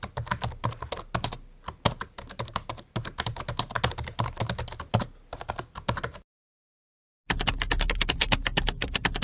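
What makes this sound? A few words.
computer keyboard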